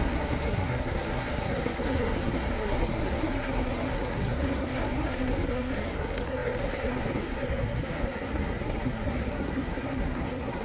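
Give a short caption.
Wind rushing over the microphone of a moving bicycle, with a distant air-raid siren holding a steady tone underneath.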